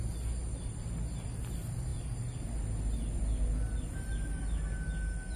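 Outdoor ambience among trees: a steady low rumbling noise, with faint short bird chirps repeating about twice a second and a thin steady whistle starting about three and a half seconds in.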